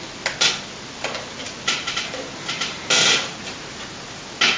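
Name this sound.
laptop repair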